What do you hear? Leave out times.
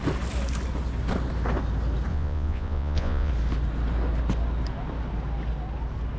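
Wind rumbling on the microphone over a steady low engine drone from a motorboat on the water.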